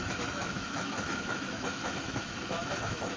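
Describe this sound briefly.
Passenger train running, heard from an open doorway.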